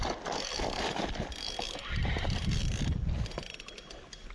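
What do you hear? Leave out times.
Fishing reel being wound in against a hooked carp, its gears and ratchet ticking in a rapid run of small clicks, over low wind rumble on the microphone.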